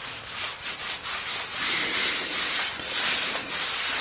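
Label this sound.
rag rubbing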